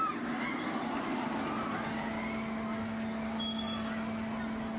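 B&M inverted roller coaster train rushing past close by, loudest just after the start, followed by the steady rumble of the train running on along the steel track with a steady low hum beneath it. A few short rider cries can be heard at the start.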